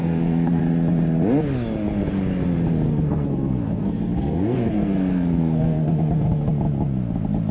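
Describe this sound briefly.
Two-stroke mountain snowmobile engine pulling through deep powder, revving up and down under the throttle.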